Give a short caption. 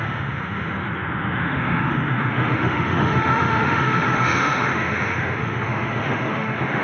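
Argo Parahyangan express passenger train passing at speed.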